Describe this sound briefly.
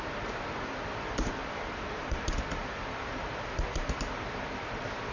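Computer keyboard keystrokes in sparse, irregular clusters of a few clicks.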